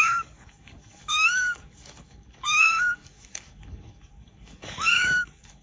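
Small kitten meowing: four short, high-pitched meows spread over several seconds.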